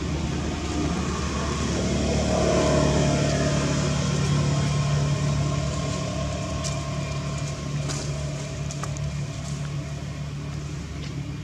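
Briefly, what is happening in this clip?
Engine noise of passing motor vehicles.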